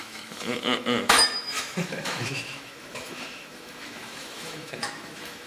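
Crockery and cutlery clinking at a breakfast tray, a scatter of small knocks with one sharp ringing clink about one and a half seconds in.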